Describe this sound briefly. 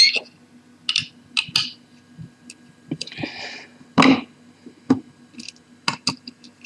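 Small precision screwdriver clicking and scraping against the metal spindle hub and platter clamp of a laptop hard drive being taken apart. The ticks are scattered and irregular.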